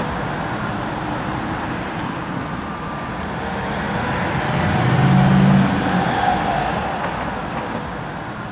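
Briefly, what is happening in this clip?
City street traffic noise: a steady hum of passing vehicles.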